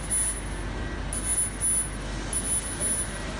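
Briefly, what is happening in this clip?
Large gantry laser cutting machine running while cutting a plastic sheet: a steady machine hum and fan noise.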